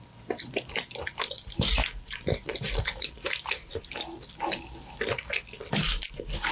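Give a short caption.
Close-miked wet eating sounds of creamy shrimp alfredo pasta: noodles being slurped and chewed, with many irregular sticky mouth clicks and smacks.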